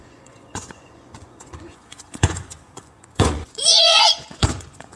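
A football kicked on tarmac with a sharp thud, followed by further short thuds of the ball about two and a half and four and a half seconds in, and a boy's high-pitched shout about four seconds in.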